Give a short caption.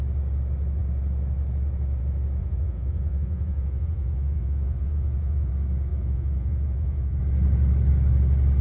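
A 400-horsepower truck's diesel engine running steadily at cruise, heard from inside the cab.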